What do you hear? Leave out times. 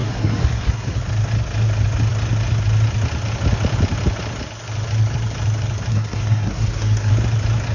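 The 1988 Toyota FJ62 Land Cruiser's 3F-E inline-six running rough after years of sitting, its steady idle dipping and swelling now and then. The owner traces the rough running to the airflow sensor.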